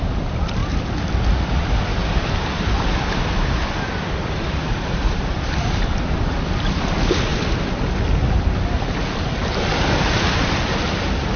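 Ocean surf washing around a wader, with wind buffeting the microphone in a steady low rumble. The wash swells louder twice, about six and ten seconds in.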